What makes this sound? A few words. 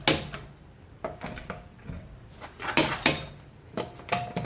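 torque wrench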